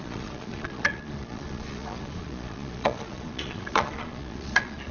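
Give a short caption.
Yellow wooden knobless cylinders being packed away into their box: about eight short, sharp wooden knocks at irregular intervals as each one is set in, over a steady hiss.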